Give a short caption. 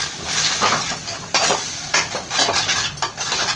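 A steel spoon scrapes and clicks irregularly against a frying pan as tomato purée and onion paste are stirred.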